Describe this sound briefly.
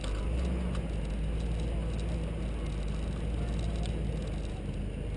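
Nissan GU Patrol's TB45 4.5-litre straight-six petrol engine running steadily at low speed, with tyre and road rumble from the dirt track and a few light clicks.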